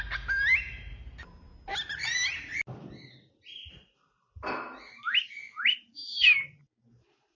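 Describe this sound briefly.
Cockatiels mimicking speech in high, squeaky chirping voices, captioned "oi, mamãe", repeated several times.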